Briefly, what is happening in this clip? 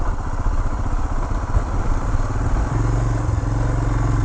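Single-cylinder engine of a Royal Enfield Himalayan running steadily under way, its pitch rising and falling a little with the throttle.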